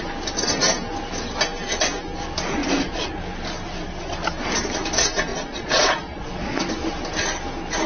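Scattered small clicks, taps and rubbing from handling drain-cleaning gear and the inspection camera cable, with a sharper knock about five seconds in, over a faint steady thin tone.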